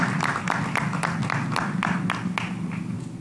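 A small group clapping, with evenly spaced claps about four a second standing out, dying away about two and a half seconds in.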